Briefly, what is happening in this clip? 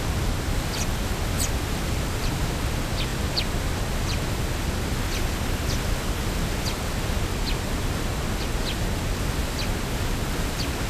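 Sparrows chirping.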